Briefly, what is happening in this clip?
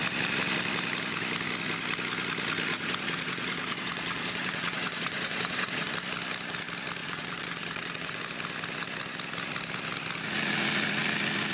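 Randall Cox's scale model air-cooled inline-six engine running steadily with a fast, even firing rhythm.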